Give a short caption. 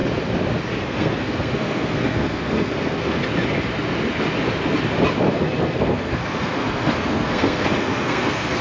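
El Chepe (Chihuahua–Pacífico) passenger train running through the canyon, heard from an open carriage window: a steady rumble and rush of wheels on rail.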